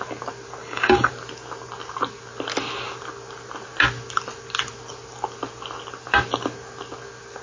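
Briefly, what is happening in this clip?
Close-miked chewing and mouth sounds of someone eating banana, with sharp clicks scattered irregularly through it. A faint steady hum runs underneath.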